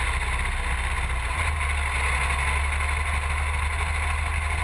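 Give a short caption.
Racing lawn mower's engine idling steadily, heard from a camera mounted on its hood, with a heavy, constant low rumble.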